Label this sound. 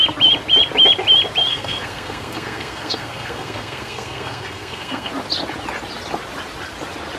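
duckling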